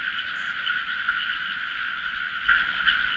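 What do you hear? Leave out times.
Dense chorus of calling frogs, an unbroken high-pitched trill.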